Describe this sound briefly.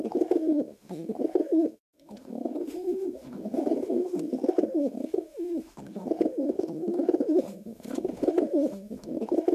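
Domestic pigeons cooing continuously, several birds overlapping, with a muffled, low sound.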